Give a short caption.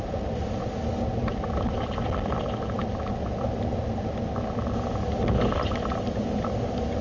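Car cabin noise picked up by a dashcam: a steady low engine and road rumble.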